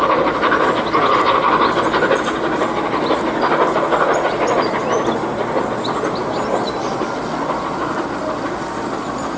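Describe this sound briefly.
Train of the steam locomotive Flying Scotsman with a diesel locomotive on the rear, running away along the line: a rumble with a rapid run of clicks from the wheels and some steam hiss. It fades steadily as the train recedes.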